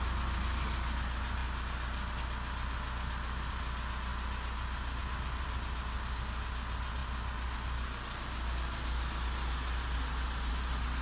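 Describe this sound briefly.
Pressure-washer lance spraying a jet of water onto a car's roof and body panels.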